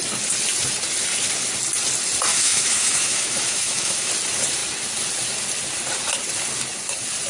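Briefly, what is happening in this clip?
Steak for fajitas sizzling and frying in a pan on a wood stove: a steady hiss with scattered pops and small clicks, now and then stirred.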